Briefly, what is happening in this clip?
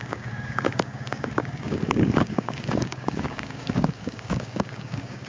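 Steady rain falling.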